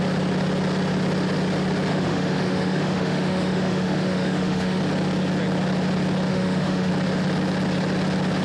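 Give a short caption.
de Havilland Canada DHC-2 Beaver seaplane's engine and propeller droning steadily in cruising flight, heard from inside the cabin, with a strong low hum over a wash of airflow noise.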